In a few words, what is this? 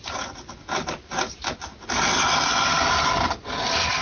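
airbrush compressor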